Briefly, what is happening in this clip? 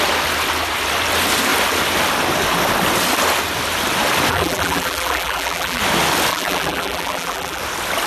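Small sea waves breaking and washing up a sandy shore at the water's edge.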